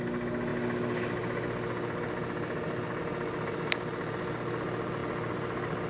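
Microwave oven running: a steady electrical hum with fan noise, and one faint tick about three and a half seconds in.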